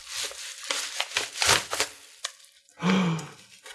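A torn-open paper padded mailer crinkling and rustling as hands pull it apart, in a run of short, irregular crackles.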